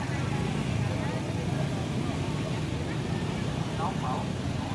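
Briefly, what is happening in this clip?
Motorbike and scooter traffic running steadily, with many people talking at once in the background.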